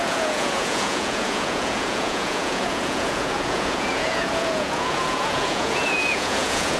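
Steady rushing and churning of breaking waves and boat wake, with faint distant voices calling out now and then.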